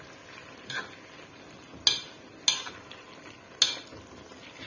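Metal spoon spreading raw rice in a kazan: soft scraping of the rice, with the spoon clinking sharply against the pot about four times.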